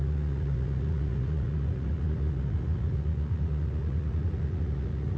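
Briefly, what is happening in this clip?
Off-road vehicle engine running steadily under way, a loud continuous low rumble.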